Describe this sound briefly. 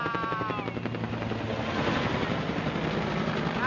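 Huey-type military helicopter flying low overhead. Its two-bladed rotor beats in a steady, rapid chop over a low engine hum.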